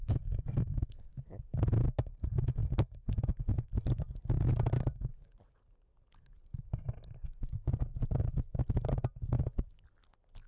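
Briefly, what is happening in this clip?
Boston Terrier puppy biting and chewing on a microphone, heard close up as deep rumbling handling noise with sharp clicks of teeth, coming in stretches with short quieter pauses.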